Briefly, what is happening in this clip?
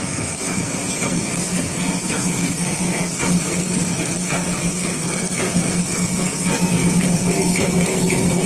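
Automatic napkin-and-cutlery bag-packing machine running: a steady mechanical hum and high hiss with rapid, irregular clicking and clacking from its feed and cutting mechanisms.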